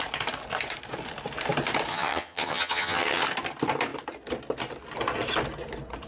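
Stiff, aged plastic blister packaging crinkling and crackling as it is handled, a dense run of irregular crackles and snaps that dies down near the end.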